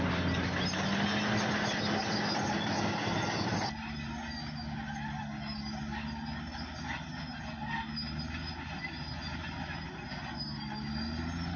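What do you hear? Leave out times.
Caterpillar D6R crawler bulldozer working under load: the diesel engine running with its pitch rising and falling, over the metallic squeal and clatter of its steel tracks as the blade pushes gravel.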